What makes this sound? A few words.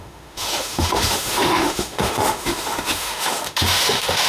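plastic bag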